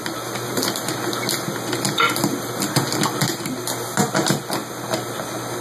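Scattered light clicks and taps, the loudest cluster about three and a half seconds in, from hands working on a Holley 600 carburetor and its small parts.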